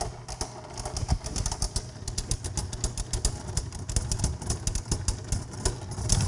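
Rapid, irregular clicking from two Beyblade Burst tops, Geist Fafnir and Infinite Achilles, spinning close together as they wind down in a stamina battle.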